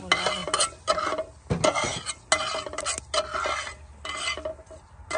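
A utensil stirring white sesame seeds as they toast in a pan, in repeated scraping strokes with clicks against the pan and a faint sizzle.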